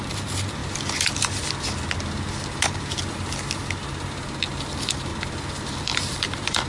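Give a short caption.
Scattered sharp plastic clicks and knocks as AA batteries are handled and pushed into the battery compartment of a plastic toy soldier, over a faint steady low hum.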